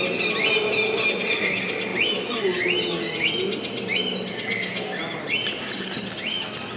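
Chorus of rainforest animal calls: many short chirps, each a brief note that hooks sharply upward in pitch, repeating every half second or so over a steady low hum.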